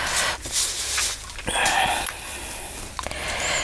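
Paper rustling as hands rub and press glued paper pieces flat onto a card with a crumpled tissue, with a few light clicks.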